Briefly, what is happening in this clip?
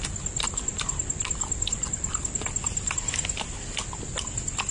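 A person chewing and biting fried martabak close to the microphone.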